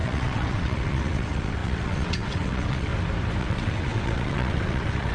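A vehicle engine idling close by, a steady low rumble, with two sharp clicks: one right at the start and one about two seconds in.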